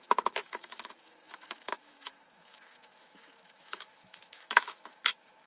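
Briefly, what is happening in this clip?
Wire brush scrubbing a cast iron pipe wrench's parts and handle in a tub of degreaser, in irregular back-and-forth strokes with scraping and clicks.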